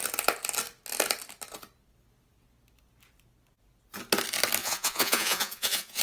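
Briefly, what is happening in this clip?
Knife blades scraping through dry, coarse beach sand on sandpaper, making gritty crunching strokes with short pauses between them. A metal knife is used first and a ceramic knife later.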